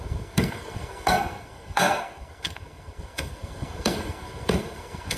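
Metal pestle pounding chilli paste in an aluminium mortar: a steady beat of about nine dull strikes, roughly one every two-thirds of a second, some with a brief metallic ring from the bowl.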